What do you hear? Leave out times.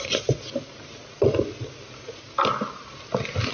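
Scattered, irregular knocks, clicks and faint rustling from people moving about a quiet church: steps, shuffling and handling of books or pews.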